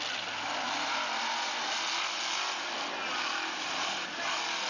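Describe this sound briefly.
Max D monster truck's supercharged V8 engine revving loudly, its pitch rising and falling.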